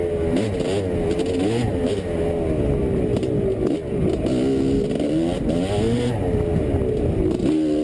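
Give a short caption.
Dirt bike engine running hard and revving up and down over and over under the throttle.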